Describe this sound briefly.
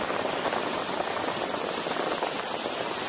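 High-speed rigid inflatable boat running at speed: a loud, steady rush of wind and churning spray.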